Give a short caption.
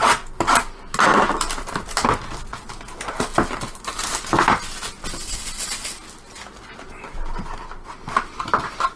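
Plastic shrink wrap being cut and torn off a sealed cardboard box of trading cards, and the box opened: a string of rips, crinkles and light taps.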